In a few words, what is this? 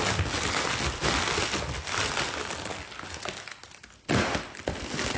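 foil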